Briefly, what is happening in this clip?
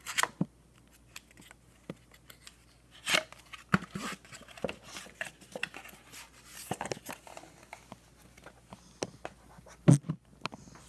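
Cardboard model-train box and its packing being handled and opened: tearing, crinkling and scraping.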